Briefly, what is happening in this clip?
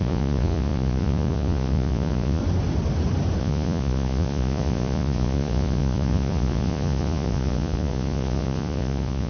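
Roaring Meg waterfall: water pouring and crashing down a rock face in a loud, steady rush.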